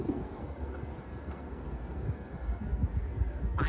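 Steady low rumble of outdoor city ambience, with no distinct events; a man's voice begins just at the end.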